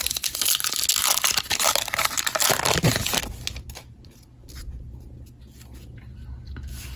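A baseball card pack's crimped wrapper being torn open and crinkled by hand, a dense crackling rip that lasts about three and a half seconds, followed by faint rustling as the cards are handled.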